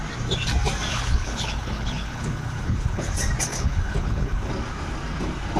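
Street ambience heard while walking: a steady low rumble of road traffic, with a few brief clicks.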